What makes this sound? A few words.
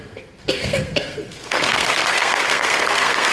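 applause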